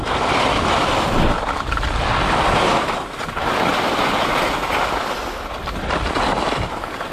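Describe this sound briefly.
Wind rushing over the microphone and skis scraping on snow during a downhill run.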